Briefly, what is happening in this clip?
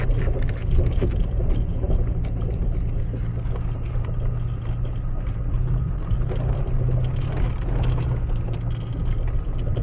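Toyota Tacoma pickup crawling slowly over a rocky, leaf-covered trail: a steady low engine hum with frequent clicks and knocks from tyres on stones and the body and suspension working, heard from inside the cab.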